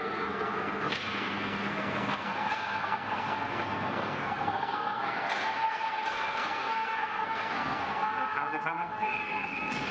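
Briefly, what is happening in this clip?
Indoor ice-rink game sound during youth hockey: spectators talking and calling out, with sharp clacks of sticks and puck and skates on the ice, over a steady low hum.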